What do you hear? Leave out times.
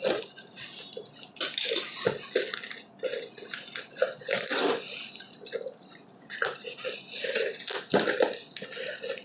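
Large scissors cutting and jabbing into a parcel wrapped in brown paper and packing tape, with the paper and plastic crinkling and crackling irregularly and a few sharper knocks.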